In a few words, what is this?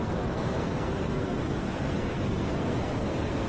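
ocean waves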